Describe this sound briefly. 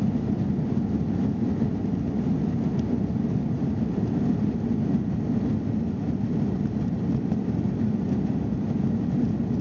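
Cabin noise of an Airbus A330-200 on its takeoff roll.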